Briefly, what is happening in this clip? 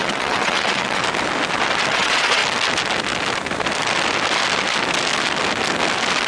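Snowmobile running at speed along a trail, its engine under heavy wind noise on the microphone.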